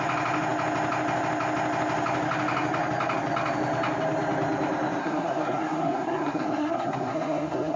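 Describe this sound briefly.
Hotpoint FEW12 washing machine's drum turning on worn-out drum bearings: a loud, rumbling, crunchy mechanical racket with a fast rattle.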